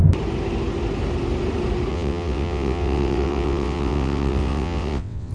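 Steady road-traffic noise with a faint engine hum. It begins abruptly a third of a second in, cutting off a brief low rumble of a car's interior on the road, and changes again abruptly near the end.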